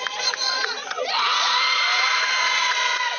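A group of women cheering and shouting together in celebration, breaking into one long, loud group shout about a second in that fades out at the very end.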